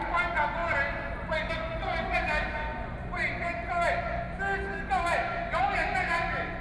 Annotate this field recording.
Student activism, Walking through the site in protest, People and students occupied the Executive Yuan